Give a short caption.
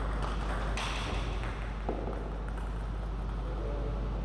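Table tennis rallies: the ball clicking off the paddles and the table in quick back-and-forth runs, over a steady low hum.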